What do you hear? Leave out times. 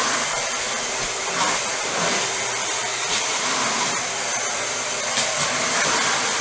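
Bissell Featherweight bagless stick vacuum running on a hardwood floor, a steady motor whir whose level wavers as it is pushed around.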